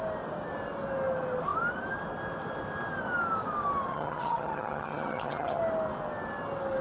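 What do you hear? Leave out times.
Police siren sounding a slow wail.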